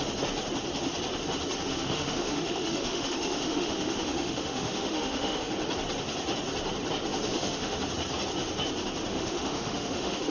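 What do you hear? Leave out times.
Railway train running steadily along the track: a continuous rumble of wheels and running gear that holds at an even level throughout.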